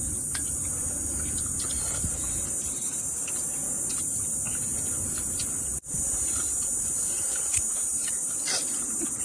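Steady, high-pitched insect chorus, briefly cutting out for an instant about six seconds in.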